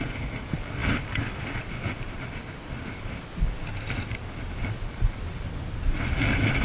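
Steady low wind rumble on the microphone, with a couple of sharp clicks about half a second in and a louder rustling patch near the end, from handling fishing gear on the boat deck.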